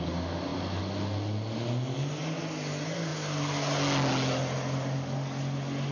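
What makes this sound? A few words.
truck engine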